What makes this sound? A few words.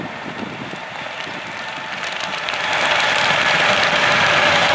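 freight train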